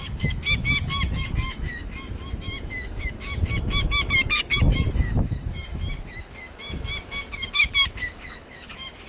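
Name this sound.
peregrine falcon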